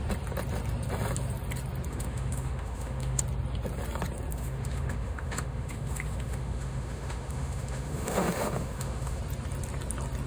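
A feral tabby cat eating pieces of meat from a plate, chewing with a scatter of small wet clicks and smacks over a low steady rumble. A brief louder rush of noise comes about eight seconds in.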